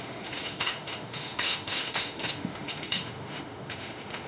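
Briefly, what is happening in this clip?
Small metal hardware clinking and rattling as a U-bolt mount is handled against the square aluminium boom of a 2-meter Yagi antenna.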